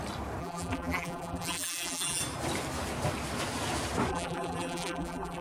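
A paper napkin rustling briefly, a crinkly burst about one and a half seconds in, followed by a couple of light clicks of tableware.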